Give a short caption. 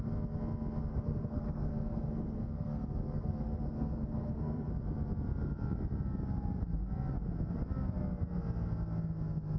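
Racing motorcycle engine heard onboard at track speed, running hard under load.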